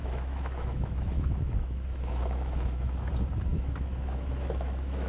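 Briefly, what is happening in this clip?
A vehicle driving on a rough gravel road: a steady low engine rumble, wind buffeting the microphone, and scattered clicks and rattles of stones and gravel under the wheels.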